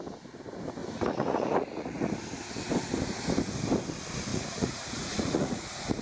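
Wind buffeting the microphone in irregular gusts over the roar of a twin-engine jet airliner's engines: jet blast from the airliner behind the runway fence.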